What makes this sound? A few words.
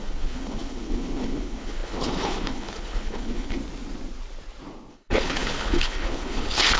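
footsteps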